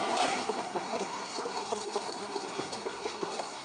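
Electric tram running away along its track: a faint, irregular rattle of short ticks and brief squeaks from the wheels on the rails, with one sharper click about half a second in.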